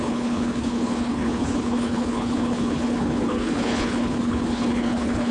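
A steady low mechanical hum holding one even tone, with a faint soft rustle about four seconds in.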